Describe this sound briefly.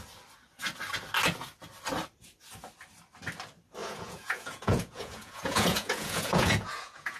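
Cardboard packaging being opened and the folded stem of an electric scooter being pulled out of it and lifted: irregular rustles, scrapes and knocks.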